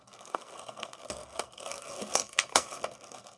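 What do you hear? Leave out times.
Thin clear plastic blister tray of a toy package being handled and worked at, crinkling and crackling with many sharp snaps and clicks; the tray is taped shut and is being pulled open against the tape.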